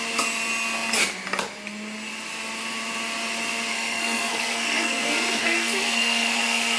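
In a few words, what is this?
juicer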